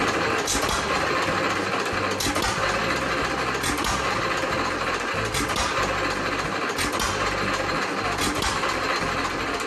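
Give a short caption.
1923 Fairbanks Morse 1½ hp single-cylinder hit-and-miss engine running warm after a hand start.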